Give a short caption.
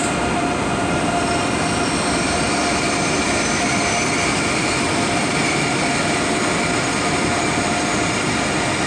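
ICE high-speed train rolling slowly along the platform track.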